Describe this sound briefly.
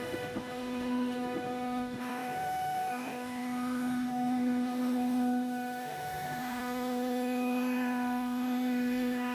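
CNC router spindle routing grooves into a solid wood panel: a steady whine over a strong hum, holding one pitch as the bit cuts.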